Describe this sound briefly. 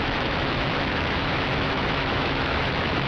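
Motor and propeller of a radio-controlled flying wing running steadily in flight, a loud hum under heavy rushing airflow over the onboard camera's microphone.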